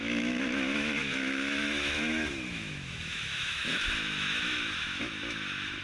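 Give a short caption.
Kawasaki motocross bike's engine heard close up from the rider's helmet, revving up and falling back again and again as the throttle is worked around the track, with a few brief lulls and some sharp knocks.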